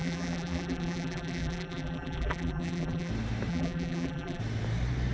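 Steady city outdoor background noise with a continuous low droning hum, without speech.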